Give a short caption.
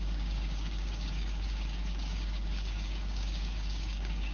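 Onion-and-spice masala paste, thinned with a little water, sizzling and bubbling steadily in oil in a kadai while being stirred and fried down to cook out the raw spices. A steady low hum runs underneath.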